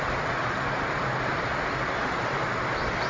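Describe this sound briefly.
Steady rushing of flowing stream water, with a few faint, short high-pitched sounds scattered through it.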